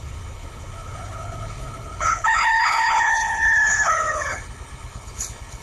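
Rooster crowing: one long crow starts about two seconds in, lasts over two seconds and drops in pitch at the end. A faint, thin call is heard before it.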